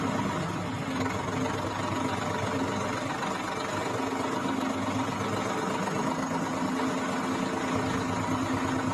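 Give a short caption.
Mini tractor's engine sound running steadily at an even pitch.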